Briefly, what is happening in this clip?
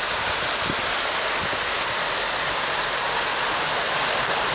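Rushing water of a shallow river riffle, heard from a kayak running down it.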